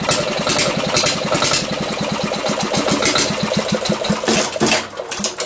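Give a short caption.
Nigata NGT5 diesel generator's engine cranked by its electric starter.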